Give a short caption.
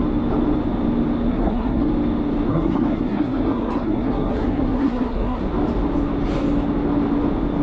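Low-floor light rail tram running along the line, heard from its rear cab.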